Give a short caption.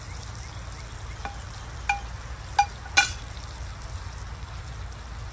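Food frying in a pan with a steady sizzle.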